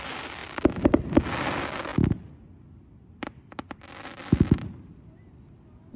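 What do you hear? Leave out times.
Aerial fireworks going off: sharp bangs of bursting shells over long stretches of dense crackling.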